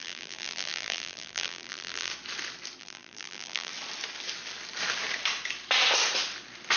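Clear plastic wrapping crinkling in uneven bursts as a folded tripod is handled and unwrapped. The loudest crinkle comes about six seconds in, with another short one just after.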